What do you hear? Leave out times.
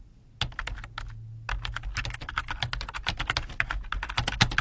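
Keyboard typing.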